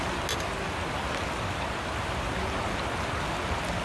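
Steady hiss of outdoor ambience at the water's edge, with one short faint click about half a second in.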